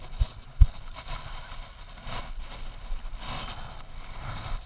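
Wind buffeting and rustling on a body-worn action camera's microphone, coming in uneven gusts, with a low thump on the mic a little under a second in.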